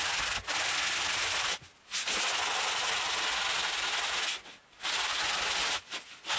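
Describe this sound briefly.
Hand-sanding an old wooden tabletop with sandpaper on a block.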